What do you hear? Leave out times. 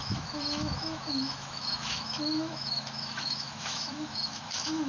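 Insects chirping in a fast, even pulsing rhythm.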